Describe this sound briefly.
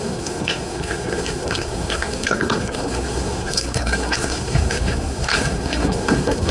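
A cat crunching dry kibble.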